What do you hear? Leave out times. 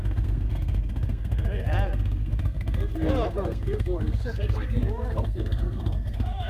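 Car engine idling with a steady low rumble, from a 1964 Chevrolet Chevelle convertible.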